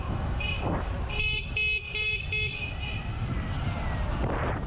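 A vehicle horn beeping in city traffic: one short beep, then four quick beeps about one and a half seconds in. Under it runs steady wind and road noise from riding an electric dirt bike.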